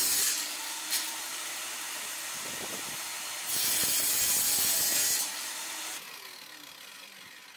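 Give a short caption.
Homemade table saw's electric motor running with its circular blade spinning, a steady whine.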